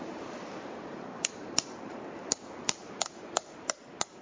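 A small aluminium tube being knocked into a hole in a birch trunk as a sap spout: about eleven sharp taps, starting about a second in and coming roughly three a second.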